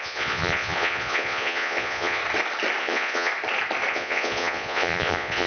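Audience applauding: dense clapping that starts abruptly and dies away near the end.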